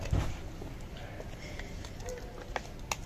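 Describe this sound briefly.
Ground lentil paste being scraped out of a steel mixer-grinder jar into a steel bowl: scattered light clicks and taps of a utensil against the metal.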